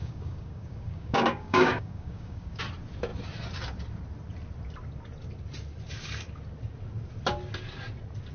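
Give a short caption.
Water splashing and dripping.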